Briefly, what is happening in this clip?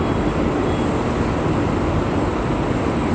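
Steady road traffic noise with a continuous low rumble.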